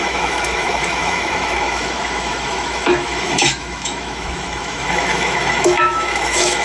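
Cooking sounds: several sharp clinks of a utensil against cookware, a pair about halfway through and a few more later, over a steady background hiss.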